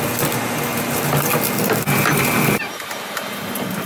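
Knocks and scrapes of a wheeled plastic rubbish bin and bundled packing being handled, over a steady low hum; the sound changes abruptly about two and a half seconds in.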